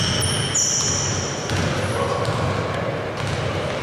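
Basketball dribbled on a wooden gym court, with sneakers squeaking sharply on the floor several times in the first second or two, all in a large echoing hall.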